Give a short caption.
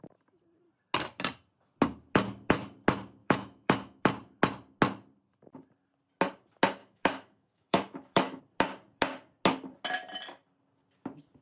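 Hammer blows knocking the tenons of a pine frame home into their mortises.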